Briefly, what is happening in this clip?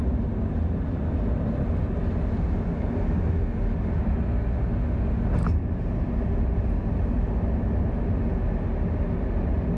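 Steady low rumble of wind and road noise on a microphone moving along with a bicycle.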